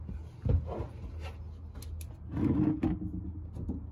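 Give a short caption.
Old diesel fuel draining from a VW Rabbit pickup's fuel tank and dripping into a plastic bucket, with a few knocks as the drain line is handled.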